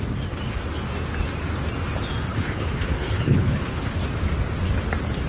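Steady rain falling, with scattered individual drops ticking, a low rumble underneath and a single low thump a little past halfway.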